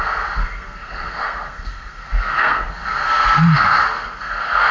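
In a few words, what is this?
breathing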